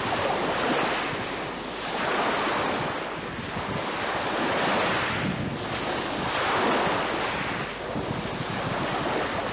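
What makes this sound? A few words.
waves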